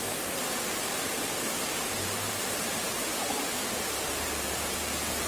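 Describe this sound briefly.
Steady rushing noise, like a waterfall or rain ambience.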